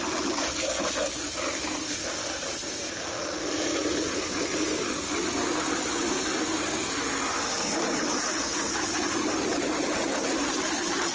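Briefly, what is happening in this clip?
A garden hose on a high-pressure nozzle sprays a steady jet of water onto a plastic engine cover and the asphalt around it, washing off the soap.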